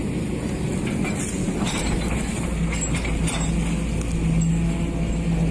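Hyundai 380LC-7 long-boom excavator's diesel engine running steadily while its joystick-driven hydraulics work, with a few light clicks and rattles. The engine hum grows stronger for about a second near the end.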